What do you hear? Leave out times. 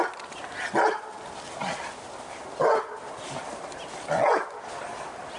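A dog barking: about six short, sharp barks at uneven intervals.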